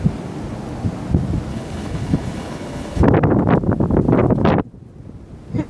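Wind buffeting a camera microphone: a low rumble with a few thumps, then a louder, harsher gusting passage a little past halfway that cuts off suddenly.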